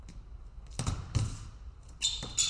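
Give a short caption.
Sneakers on a fencing strip during fast footwork.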